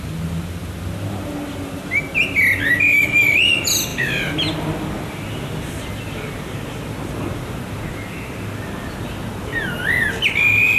La Fonderie, Molenbeek-Saint-Jean, Belgique - Blackbird at night
Tech Note : Ambeo Smart Headset binaural → iPhone, listen with headphones.
Région de Bruxelles-Capitale - Brussels Hoofdstedelijk Gewest, België / Belgique / Belgien, 2 June, 21:52